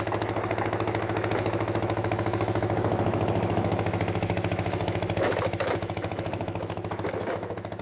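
A motor or engine running with a fast, even pulse, growing louder for a few seconds and then fading, with a couple of sharp cracks about five seconds in.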